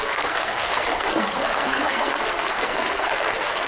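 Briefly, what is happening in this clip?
River water flowing.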